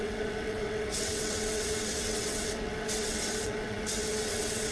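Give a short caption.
Compressed-air spray gun hissing as it sprays a coat of clear lacquer, the trigger let go for a moment many times between passes.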